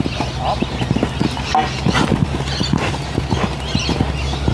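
Hoofbeats of a ridden horse on a sand arena: a run of dull, irregular thuds, with one sharper, louder strike about a second and three-quarters in.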